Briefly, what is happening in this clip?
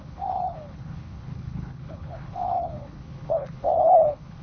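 Spotted dove cooing.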